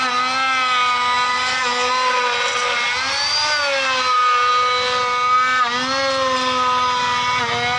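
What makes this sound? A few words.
router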